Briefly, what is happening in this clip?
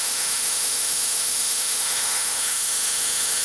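Plasma cutter cutting steel plate: a steady, loud arc hiss.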